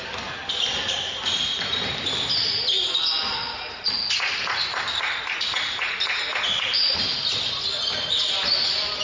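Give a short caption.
Basketball game sounds on a hardwood gym floor: a ball being dribbled, short high sneaker squeaks and voices of players and spectators, echoing in a large gym.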